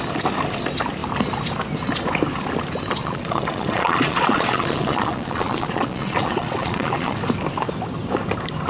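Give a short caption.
Animals wading and splashing through a shallow muddy puddle, with scattered small splashes and clicks.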